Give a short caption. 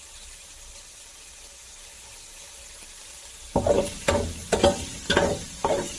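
Diced tilapia searing in a paella pan, a steady sizzle under quick, repeated scrapes and taps of a metal spatula turning the pieces.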